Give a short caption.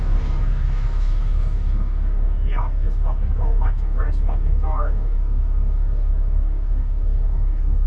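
Cabover semi truck's diesel engine running with a steady low drone, heard from inside the cab as the truck rolls slowly to a stop.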